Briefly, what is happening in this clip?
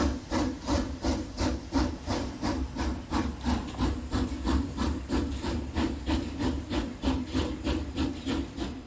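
Steam locomotive chuffing as it pulls away with a train.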